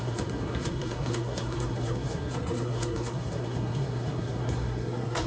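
A deck of cards being shuffled by hand: soft light clicks and taps, with one sharper click near the end, over a steady low hum.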